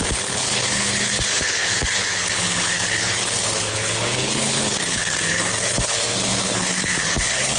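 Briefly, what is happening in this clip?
Stihl two-stroke string trimmer running at cutting speed through thick grass, its engine pitch rising and falling as the throttle is worked, with scattered sharp ticks from the spinning line.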